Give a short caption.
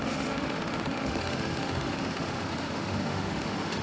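Diesel injection pump test bench running steadily, driving a Denso four-cylinder rotary injection pump while its test injectors spray fuel into the graduated measuring glasses during calibration.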